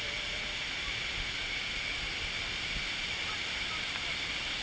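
Steady hiss of falling water from artificial rockwork waterfalls, with faint voices in the background.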